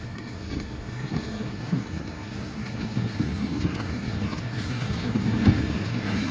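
A regional passenger train rolls slowly into the station and past at close range. Its low hum and wheel noise grow steadily louder as it nears, over a steady hiss of rain with scattered small ticks.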